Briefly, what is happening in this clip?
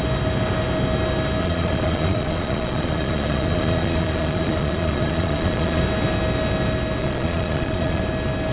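Helicopter in steady level flight heard from inside the cabin: a constant low rumble of rotor and engine with steady whining tones above it.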